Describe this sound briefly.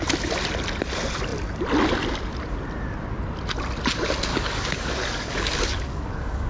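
River water sloshing and slapping against the side of a small fishing boat in irregular splashes over a steady low rumble.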